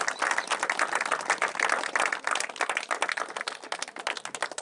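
A small crowd clapping, a dense patter of hand claps that goes on steadily and stops abruptly at the very end.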